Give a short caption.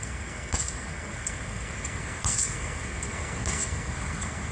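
Basketball bouncing on an outdoor asphalt court.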